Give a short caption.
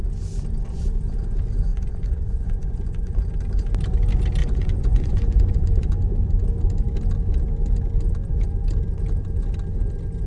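Electric car rolling slowly over a rough gravel and paved track, heard from inside the cabin: a steady low rumble of tyres and road noise.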